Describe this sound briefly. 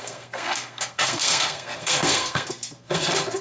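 Sheet-steel recessed light housing being taken apart by hand: irregular clanks, rattles and scrapes of thin metal parts, coming in bursts with quieter gaps between.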